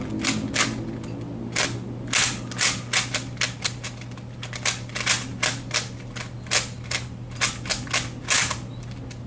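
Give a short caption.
YJ MoYu DianMa 3x3 speedcube being turned fast: irregular sharp plastic clacks of the layers, some in quick runs.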